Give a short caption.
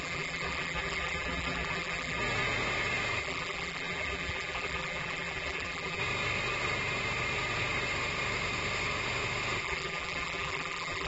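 SD1 Minisport ultralight aircraft's engine and propeller running steadily at constant power in cruising flight, an even, unchanging drone.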